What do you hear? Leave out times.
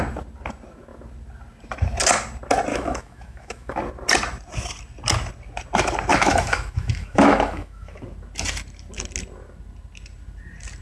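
Hands opening and handling a small cardboard product box: a run of knocks, taps and clicks.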